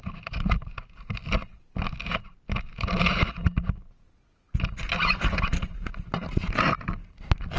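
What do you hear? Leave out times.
Loud handling noise close to the camera.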